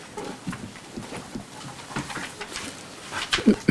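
Lull in a council chamber: faint distant voices and small rustles and knocks from people settling at the dais. A man begins speaking over the microphone just before the end.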